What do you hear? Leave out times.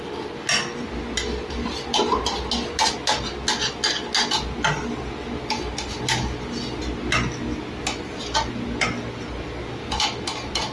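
A spoon clicking and scraping against the inside of an opened tin can as its thick contents are scraped out into a pot.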